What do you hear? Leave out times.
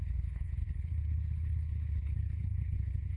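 Cruiser motorcycle engine running steadily while being ridden through traffic, a low rumble with some wind on the microphone.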